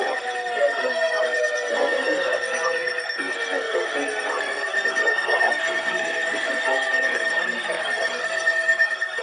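Several weather alert radios sounding their alarms at once for a Flash Flood Warning: a steady high, rapidly pulsing beep layered with lower tones, and one tone that slowly falls in pitch during the first half.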